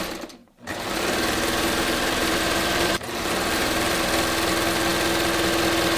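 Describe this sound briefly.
Serger (overlock machine) sewing a narrow three-thread overlock stitch, serging elastic onto the edge of knit fabric at a fast, steady hum.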